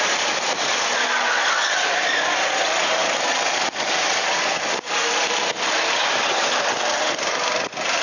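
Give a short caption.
Go-kart engines running and revving as karts lap the track, a steady buzzing drone with pitch rising and falling, broken by several brief dropouts.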